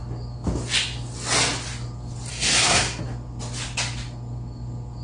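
A few short scuffing, rustling swishes from a person moving about, the loudest about two and a half seconds in, over a steady low hum.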